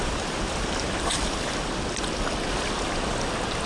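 Steady rush of a fast-flowing river, with wind buffeting the microphone and a few faint clicks.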